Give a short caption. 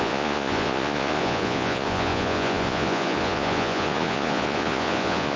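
Mountain river rushing over boulders.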